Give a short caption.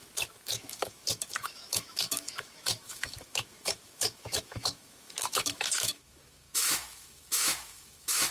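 Hands squishing, folding and squeezing slime in a bowl, making sharp wet pops and clicks.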